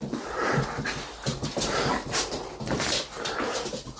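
Australian Shepherd panting in uneven breathy bursts close to the microphone.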